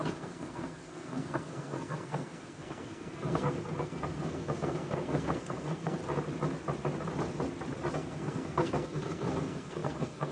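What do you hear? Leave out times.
Hollander beater running: its bladed roll churning a slurry of cotton rag and harakeke pulp round the tub, a steady machine hum under a rapid, irregular thumping as the rag pieces go under the roll.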